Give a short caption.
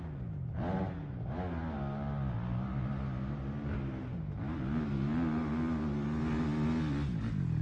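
Hillclimb dirt bike engine revving hard.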